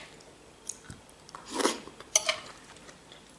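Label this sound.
fork on plate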